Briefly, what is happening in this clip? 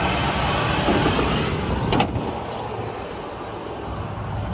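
Chevy Tahoe's V8 engine running at idle, heard close up in the open engine bay.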